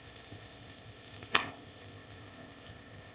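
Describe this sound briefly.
Wooden spatula scraping and knocking against a nonstick pan and a plastic tray while thick, cooked pumpkin barfi mixture is scooped across.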